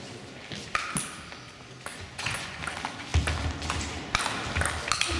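Table tennis ball clicking sharply against the bats and table in a fast rally, with a few low thuds in the second half.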